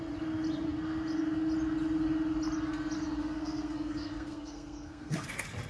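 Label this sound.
crossing barrier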